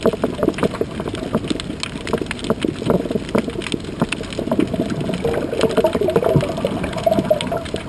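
Underwater reef sound heard through a GoPro's waterproof housing: a steady, irregular patter of small clicks and crackles over the hiss and bubbling of moving water, growing a little louder in the last few seconds.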